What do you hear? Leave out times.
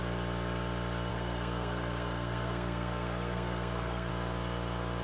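Air compressor running loudly and steadily, pumping air into a converted pressure-cooker resin-curing pot as the pot's pressure climbs toward 60 psi.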